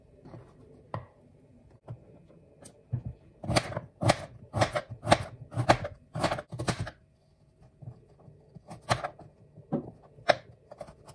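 Knife slicing through raw sweet potato onto a cutting board: a run of sharp chops about two a second for a few seconds, then a few single cuts spaced out near the end.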